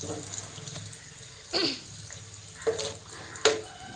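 A spoon stirring thick, simmering paneer masala gravy in a nonstick frying pan: about four short wet scrapes and plops, roughly a second apart, over a faint steady background.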